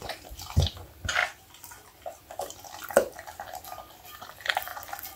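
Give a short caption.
German Shepherd eating raw game meat from a stainless-steel bowl: faint, irregular wet smacks, licks and chewing clicks.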